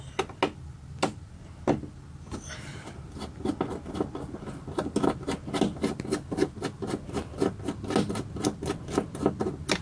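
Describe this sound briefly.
A hand screwdriver and a small ratcheting bit driver clicking and scraping as screws are backed out of plastic car door trim, with runs of rapid ratchet ticks.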